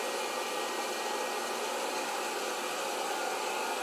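Hot-air popcorn popper running with a steady blowing rush from its fan and heater. No kernels are popping yet.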